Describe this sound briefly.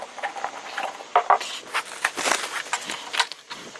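Parts of an Evolution R210SMS+ sliding mitre saw being handled and fitted together during assembly: scattered clicks, knocks and rattles of metal and plastic parts.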